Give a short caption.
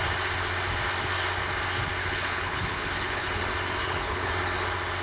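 John Deere 7020 tractor's six-cylinder diesel engine running steadily under load while pulling a disk harrow, with a deep steady engine hum.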